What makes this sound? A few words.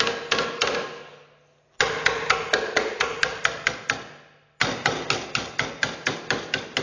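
mallet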